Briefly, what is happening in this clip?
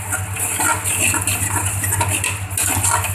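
Metal spoon scraping and clinking against a hammered metal pot with irregular strokes, stirring onion and ginger-garlic paste frying in ghee, with a light sizzle underneath.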